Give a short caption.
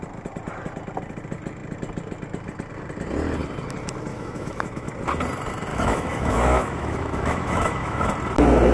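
Rotax Junior Max single-cylinder two-stroke kart engine heard from onboard, its note falling as the kart slows.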